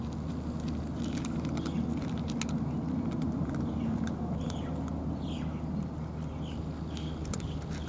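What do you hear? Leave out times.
Several cats crunching dry cat food.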